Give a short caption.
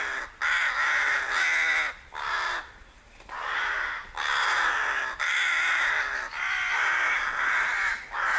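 A flock of rooks cawing, with many harsh calls overlapping.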